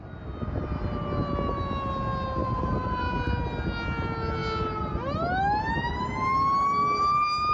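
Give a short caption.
Fire truck sirens wailing as the trucks drive past, several overlapping tones sweeping up and down over engine and road rumble.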